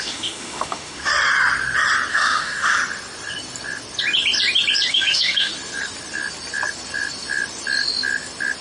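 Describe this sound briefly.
Woodland ambience.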